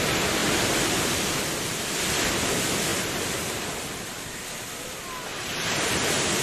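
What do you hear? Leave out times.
Ocean waves washing onto a shore.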